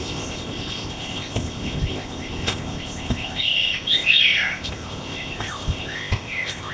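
A bird calling: a short burst of chirps and squawks about three and a half seconds in, and a fainter call a little later. Underneath runs a steady rustle with a few soft thuds from someone walking through brush on a dirt trail.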